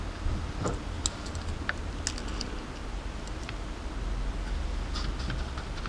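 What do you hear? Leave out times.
Light, scattered clicks and rustles of hands picking up and handling a soldering iron and solder wire on a workbench, over a low hum.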